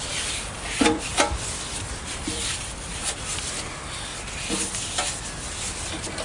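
A starting strap being handled and wound onto the starting pulley of a stopped single-cylinder side-valve engine: light rubbing with a few small clicks and knocks. The engine is not running.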